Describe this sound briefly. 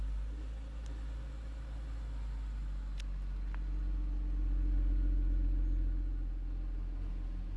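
BMW E39 M Sport's straight-six idling just after a cold start, running steadily through an aftermarket Remus exhaust.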